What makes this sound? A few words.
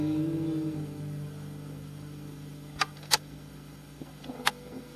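electric guitar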